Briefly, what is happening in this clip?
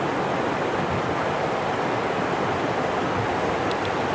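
Steady rushing of a shallow river running over rocks.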